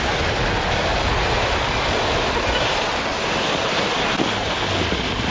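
Sled sliding fast over snow: a steady, rough scraping rush with a low rumble.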